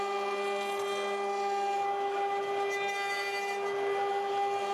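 6090A CNC wood router running: the spindle gives a steady high whine over the rough noise of the bit cutting wood, which swells and eases every couple of seconds as the tool moves.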